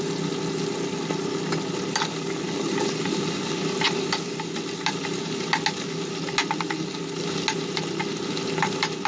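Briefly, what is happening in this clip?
Tuyo (dried fish) frying and bubbling in olive oil in an aluminium wok, over a steady low hum.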